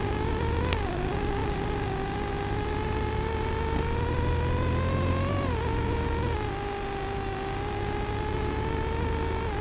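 KTM 950 Adventure's V-twin engine pulling under way, its pitch rising slowly for about six seconds, then dropping in two steps and easing off once more near the end, over a low rumble.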